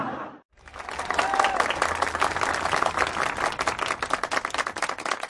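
A brief loud sound cuts off abruptly just after the start. After a short gap, a large crowd starts applauding, many hands clapping without a break.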